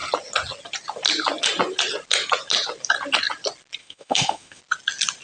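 Close-up chewing and biting of curried chicken. A quick, dense run of mouth clicks for about four seconds, then only a few scattered ones.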